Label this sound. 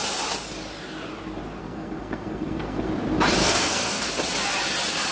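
circular saw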